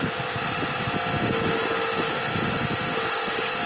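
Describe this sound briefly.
Wood lathe running with a steady motor whine while a hand-held turning chisel cuts into the spinning wooden blank, a continuous scraping rasp.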